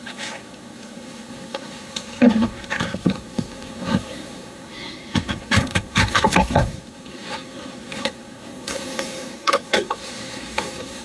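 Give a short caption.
Handling noise as a Fostex FE108Super full-range driver is fitted into a wooden speaker cabinet's baffle and screwed down with a screwdriver.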